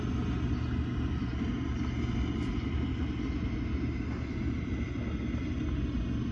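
1958 Gibson GA-20 tube amplifier idling with both volume controls turned down, its Jensen speaker giving a steady mains hum under an uneven crackling and hiss. The crackle comes from the phase inverter stage and was traced to a noisy 1K cathode resistor.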